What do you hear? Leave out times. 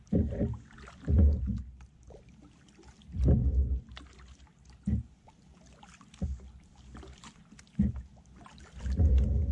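Kayak paddling: the paddle blades dip and splash with water dripping between strokes. Irregular loud low thumps and rumbles come and go throughout.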